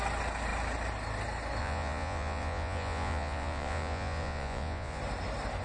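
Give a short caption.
Street traffic noise: cars passing on a city street over a steady low rumble.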